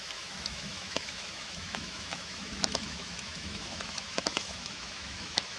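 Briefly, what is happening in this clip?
Steady rain falling, with many scattered sharp drops and drips.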